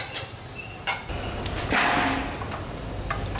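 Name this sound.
knife chopping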